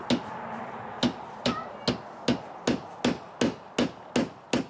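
Claw hammer nailing metal drip edge to a wooden fascia board: two blows, a brief pause about half a second in, then a steady run of about a dozen sharp strikes, roughly two and a half a second.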